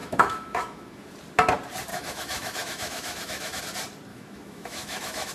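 Pear being grated on the fine side of a metal box grater: quick, even scraping strokes, with a knock about a second in and a short pause about three and a half seconds in.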